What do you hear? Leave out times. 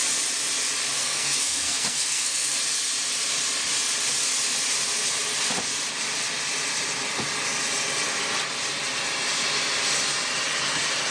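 Two-foot-gauge Forney steam tank locomotive, WW&F No. 9, hissing steam as it moves slowly.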